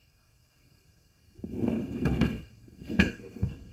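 Plastic rubbing and knocking as a black plastic pipe with a zip-tie round it is slid into a PVC pipe holder on a wall, with a sharp knock and a softer clatter near the end.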